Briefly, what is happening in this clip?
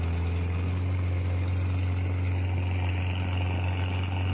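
Engine of a wooden motor river boat running steadily under way, with water rushing along the hull.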